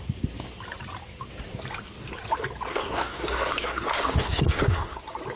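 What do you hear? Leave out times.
River water splashing and trickling in uneven swells, broken by a few heavy dull thuds.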